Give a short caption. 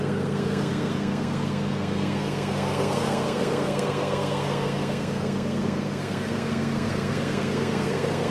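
John Deere LA135 riding lawn tractor's engine running steadily as the tractor drives across the lawn, on a test run of its freshly rebuilt cutting deck with new spindles, pulleys, blades and belt.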